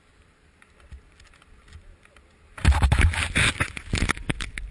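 After near quiet, about three seconds in, loud scraping and crunching in snow close up, with a run of knocks and low rumble on the camera's microphone: a jack jumper rider tipping over or sliding on the snow.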